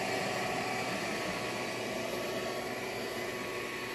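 A vacuum cleaner's motor running steadily: an even rush of air with a high motor whine.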